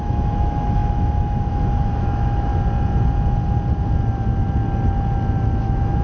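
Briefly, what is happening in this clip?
Electric motor and propeller of an Apprentice S 15e RC trainer plane in flight, a steady high whine over heavy wind rush on the airframe-mounted camera.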